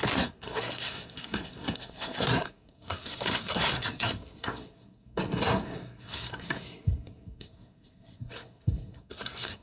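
Plastic packaging being handled: a moulded plastic tray and its insert rustling, crinkling and clicking in short irregular bursts.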